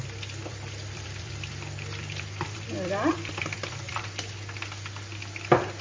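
Sliced red onions sizzling in oil in an earthenware tajine dish: a steady fine crackle with scattered small pops. A sharp knock near the end.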